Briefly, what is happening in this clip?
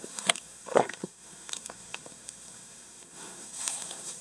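Close-up eating sounds.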